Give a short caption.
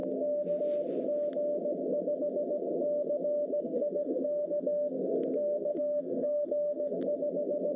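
Xiegu G90 transceiver's CW sidetone: one steady tone keyed on and off in Morse code as the operator sends, with silent gaps between the elements.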